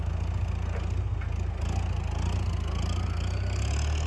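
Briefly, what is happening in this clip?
John Deere tractor's diesel engine running while its front loader sets a round hay bale onto a wooden trailer deck, with the hay crunching and rustling against the boards.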